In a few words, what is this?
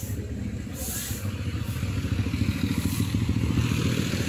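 motorcycle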